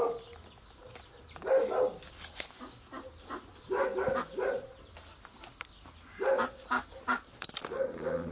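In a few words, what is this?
animal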